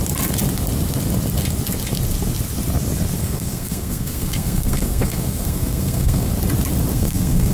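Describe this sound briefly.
Fire burning in a fireplace, with a steady low rumble and irregular crackles and pops scattered throughout.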